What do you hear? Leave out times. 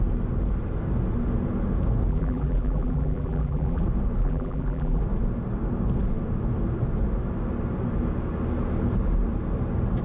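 Steady road noise heard inside the cabin of a car cruising at an even speed: tyre and engine noise, low and unchanging.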